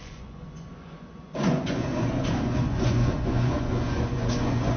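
A steady mechanical hum, like a motor or fan running, starts suddenly about one and a half seconds in and carries on evenly.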